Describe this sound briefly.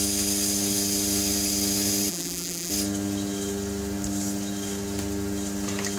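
Electric pottery wheel motor, run from a lathe's speed controller, spinning at a steady speed with a steady electric hum of several tones.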